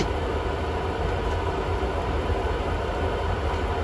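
Steady in-flight cabin noise of a regional jet airliner: an even rumble with a rushing hiss of engines and airflow, and a faint steady hum.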